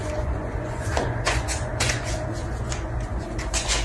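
A tarot deck shuffled by hand in overhand fashion: faint flicks and taps of the cards at irregular moments, over a low steady hum.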